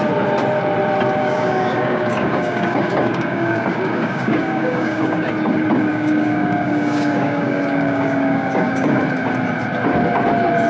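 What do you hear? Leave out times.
Cabin running sound of an E233-7000 series electric train recorded in a motor car: steady rumble of the train in motion with the traction motors' whine in several tones sliding slowly lower, and occasional clicks of the wheels over rail joints.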